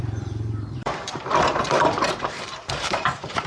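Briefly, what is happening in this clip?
Metal tools and parts clinking and scraping in sharp, irregular knocks.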